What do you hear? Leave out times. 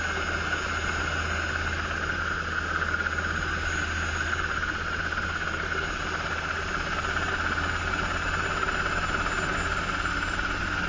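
Helicycle single-seat turbine kit helicopter running, heard from its cockpit: its Solar T62 turboshaft gives a steady high whine over the low drone of the rotor.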